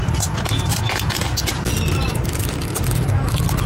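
Small irregular clicks and taps of hand tools and parts being handled during a tablet repair, a few each second.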